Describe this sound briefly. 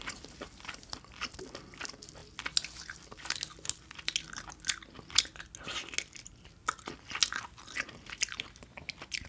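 Close-miked eating of crab.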